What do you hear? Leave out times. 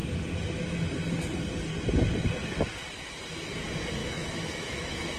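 Container freight train's loaded flat wagons rolling past at speed: a steady rumble of wheels on rail with faint high-pitched wheel squeal.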